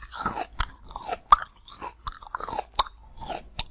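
Mouth biting and chewing crunchy basil-seed ice: a sharp crunch about every three-quarters of a second, with wet chewing sounds between.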